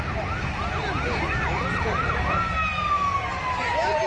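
Emergency vehicle siren yelping rapidly, its pitch sweeping up and down about three to four times a second, with a long tone gliding slowly downward in the second half.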